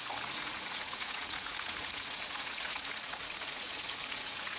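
Floured tadpoles deep-frying in hot oil inside a wire mesh strainer: a steady sizzle with fine crackling.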